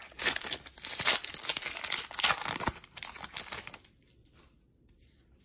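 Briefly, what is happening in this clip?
A trading-card pack's wrapper being torn open and crinkled.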